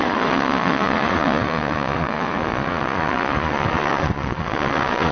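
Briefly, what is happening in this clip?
Cars passing one after another on a road, each a rising and falling swell of tyre noise, about five in all.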